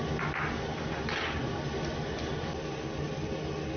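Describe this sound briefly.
Metal chopsticks and tableware clinking on ceramic plates and bowls, a few separate clicks.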